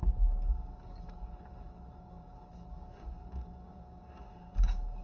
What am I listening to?
Sound effects > Other mechanisms, engines, machines
COMAv-Blue Snowball Microphone, CU Projector, Film, 8mm, Super 8, Position Reel Arm Nicholas Judy TDC
Bell and Howell 8mm-Super 8 film projector positioning reel arms.